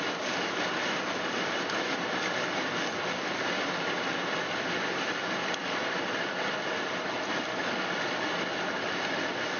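Steady tyre and wind noise heard inside a car's cabin at motorway speed, an even rumble that doesn't change.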